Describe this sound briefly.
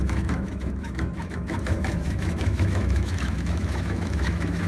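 Industrial shredder running.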